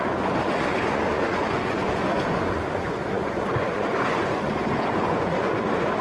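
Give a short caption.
Sea surf washing against the rocks below a cliff.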